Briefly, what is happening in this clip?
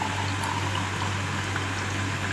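Frothy green mint drink poured from a jug into a glass, a splashing stream with a faint tone that rises in pitch as the glass fills.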